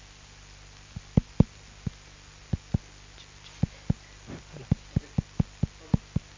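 About fifteen soft, short low thumps at irregular intervals over a faint steady hum.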